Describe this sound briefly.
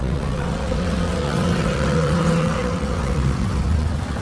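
Engine of a motor vehicle on the road close by.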